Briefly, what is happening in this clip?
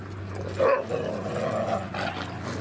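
Siberian huskies vocalizing in rough play.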